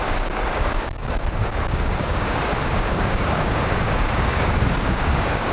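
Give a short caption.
Whitewater rapids of a river running high: a steady rush of water.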